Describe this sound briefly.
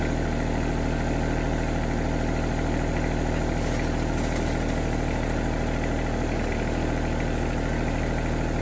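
Yanmar SA324 compact tractor's three-cylinder diesel engine running steadily while the loader hydraulics are worked from the joystick to lift the front loader off its mounting brackets.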